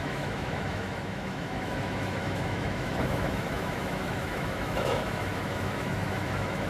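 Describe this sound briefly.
A pot of soup boiling on a lit gas stove gives a steady low rushing noise, with a few sharp knocks of a plastic ladle against the pot.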